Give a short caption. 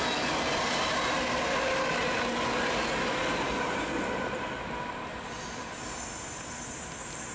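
Freight train cars rolling past on steel rails, with steady wheel squeal over the clatter.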